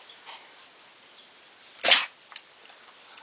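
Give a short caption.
Small Pekingese dog giving two short, loud outbursts.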